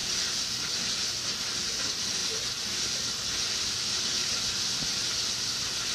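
Steady high hiss of room tone with no distinct events.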